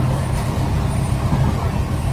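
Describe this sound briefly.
An MTR East Rail Line R-Train electric train running along the line, heard from inside the car: a steady low rumble and hum.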